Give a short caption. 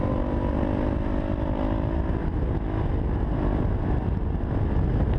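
Yamaha WR450F supermoto's single-cylinder four-stroke engine held at steady revs through a wheelie.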